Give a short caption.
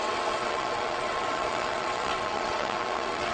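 Construction-site crane machinery running.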